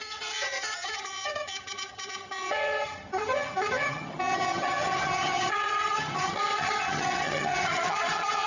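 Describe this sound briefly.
Bus telolet (basuri) horns, several pitched tones stepping from note to note and playing a tune.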